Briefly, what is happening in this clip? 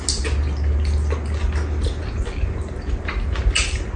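Two people eating tteokbokki: wet chewing and lip smacks on chewy rice cakes, with many small clicks of chopsticks against bowls and the pan.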